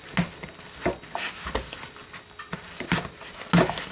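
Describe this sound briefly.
Wet bread dough being mixed in a plastic bowl with a wooden stick and by hand: irregular squelches and knocks against the bowl.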